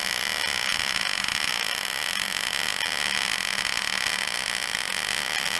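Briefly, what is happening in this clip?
Wire-feed welder arc running a long continuous bead, welding a steel wear rod onto a snowmobile ski, with a steady crackle.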